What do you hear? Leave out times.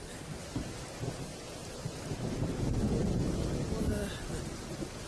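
Steady rain ambience with low rolls of thunder.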